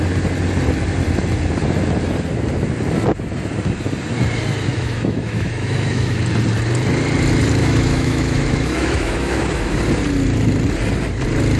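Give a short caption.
Bajaj Pulsar 220F motorcycle's single-cylinder engine running while under way.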